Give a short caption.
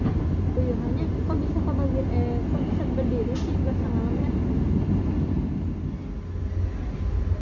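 Steady low rumble and running noise of a moving passenger train, heard from inside the carriage.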